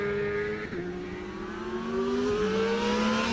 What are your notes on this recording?
Gold Cup 2020 ... 2 & 4 strokes ... Memorial Out ... dpa 4060s to Zoom H5 clipped to bag ...